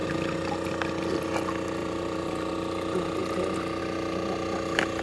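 Small motor of a boat's net-hauling winch running with a steady hum. A few faint ticks and knocks sound over it, one of them a little louder about four and a half seconds in.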